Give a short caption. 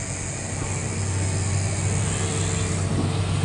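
Hitachi hydraulic excavator's diesel engine running steadily while the bucket works loose soil.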